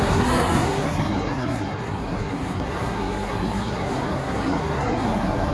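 Steady street traffic noise: an even rumble and wash of passing vehicles, without breaks.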